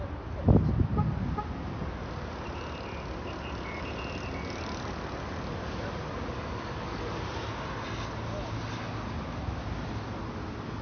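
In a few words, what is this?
traffic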